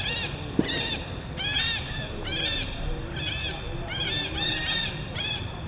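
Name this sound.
animal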